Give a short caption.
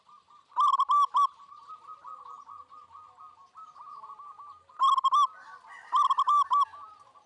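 Zebra dove (perkutut) singing.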